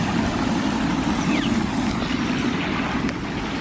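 Water running and splashing steadily over the rocks of an outdoor fountain.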